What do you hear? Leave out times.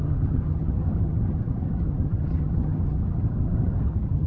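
A 2017 Ford Raptor's twin-turbo V6 and tyres heard from inside the cab while driving off-road: a steady, loud rumble that holds the same level throughout.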